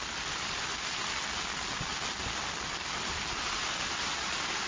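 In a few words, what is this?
rain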